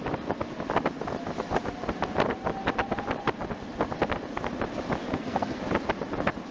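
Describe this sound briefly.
Heritage tram running through a tunnel.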